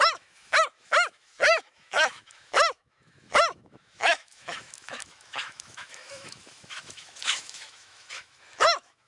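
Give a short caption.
A corgi-Labrador mix dog play-barking in the snow.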